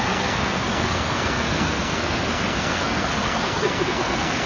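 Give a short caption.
Steady rushing-water noise of an indoor waterpark, with faint distant voices in it.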